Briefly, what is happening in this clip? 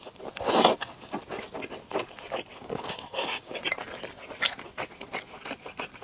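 Close-miked eating of youtiao (Chinese fried dough sticks) soaked in brown-sugar soy milk: wet biting, chewing and sipping in irregular bursts.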